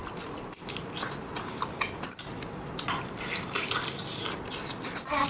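Close-up wet mouth sounds of eating sauce-coated braised octopus: chewing, sucking and lip-smacking on the tentacles, heard as a string of short, scattered clicks and smacks. The sound breaks off briefly twice, about half a second in and about two seconds in.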